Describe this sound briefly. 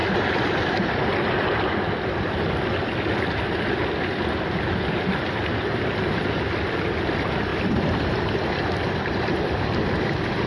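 Shallow glacier-fed mountain stream flowing steadily over cobbles, a constant rush of running water.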